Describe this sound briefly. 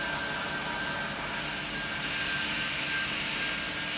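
XY-OQ-7000K double-deck automatic serviette tissue folding machine running: a steady mechanical whirr with a high whine that wavers slightly and a low hum, and two faint knocks.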